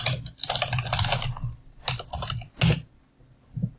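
Typing on a computer keyboard: a quick run of keystrokes, then one louder single keystroke about three seconds in, and a faint click just before the end.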